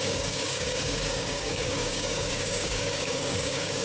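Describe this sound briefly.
Chicken pieces sizzling steadily in a hot wok as they are stirred with a wooden spatula, over a steady low hum.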